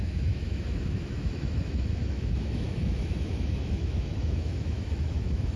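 Wind buffeting the microphone as a loud, fluttering low rumble, over a faint steady hiss of surf breaking on the beach.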